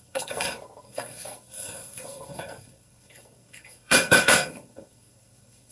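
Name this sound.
handling noise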